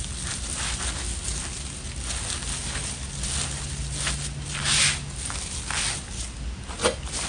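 Soft, intermittent rustling of plastic deco mesh as ruffles are scrunched and tucked into a wreath, over a low steady hum.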